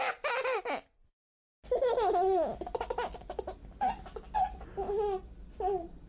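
High-pitched laughter: two short bursts of laughing, a second of silence, then a long stretch of laughing from about two seconds in.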